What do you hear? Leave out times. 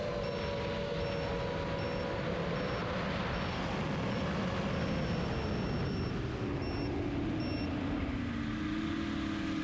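FPV quadcopter's four brushless motors (Eachine 2507 1800kv) and propellers whining in flight, heard from the onboard camera along with rushing air.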